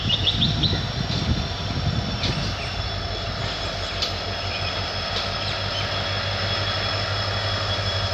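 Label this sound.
diesel locomotive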